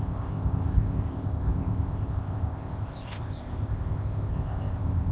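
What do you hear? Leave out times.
Rural outdoor ambience: a low wind rumble on the microphone.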